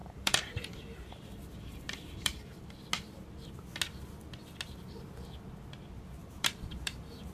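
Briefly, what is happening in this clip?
Wooden knitting needle tips clicking and tapping against each other while a row is purled.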